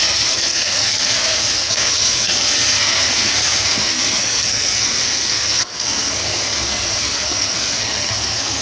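Chopped tomatoes, onions and garlic sizzling steadily in hot oil in a frying pan while being stirred with a spatula. The sound drops out for an instant about five and a half seconds in, then the sizzle carries on.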